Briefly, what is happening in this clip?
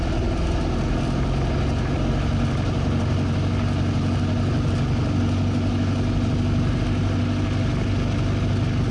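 Single-engine light aircraft's piston engine and propeller running at low taxi power, a steady drone heard from inside the cockpit.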